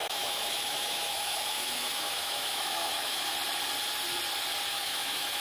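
A 710-watt bench drill press with a brushed motor running at a steady speed with a steady whine, its twist bit cutting into an aluminium casting.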